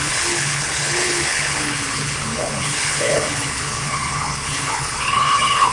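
Electric drill running continuously with a steady high-pitched whir.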